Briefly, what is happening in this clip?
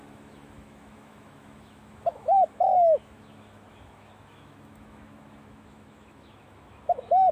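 Spotted dove cooing.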